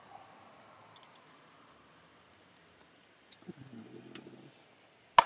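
Light keyboard keystrokes, a few sparse clicks typing a search word, then one louder single key or mouse click near the end.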